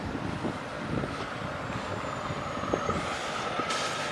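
Road and wind noise from travelling along an asphalt road, with scattered light rattles and a faint thin whine that comes in about halfway and grows, then a brief hiss near the end.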